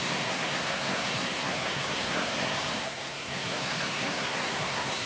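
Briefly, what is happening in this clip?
Hailstorm.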